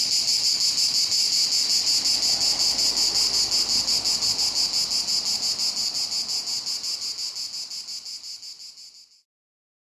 Monsanto Forest Park, Lisboa, Portugal - #WLD2016 Monsanto Soundwalk listening point 1
#WLD2016
sound notes: soundscape close and loud, doors slamming, car tires reveal the surface they are driving on, voices and shrieks of children, cicada mating calls come in loud waves, an airplane descends, a group of teenage hikers, boots stomping on fallen pine needles